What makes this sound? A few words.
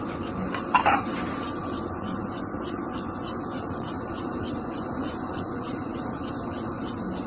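room tone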